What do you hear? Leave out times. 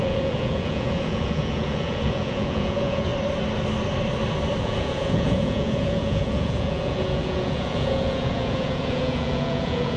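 C151 MRT train in motion, heard from inside the passenger car: a steady traction-motor hum over the rumble of wheels on rail.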